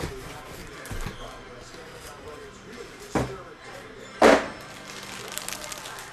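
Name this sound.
cardboard box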